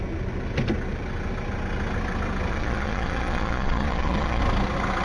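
A vehicle engine running steadily, mixed with road noise, with a brief click a little under a second in.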